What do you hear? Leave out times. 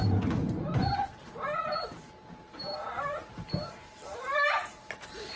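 Dog whining: a string of about five short rising cries.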